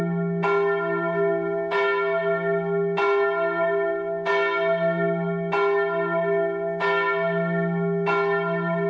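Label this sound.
church bell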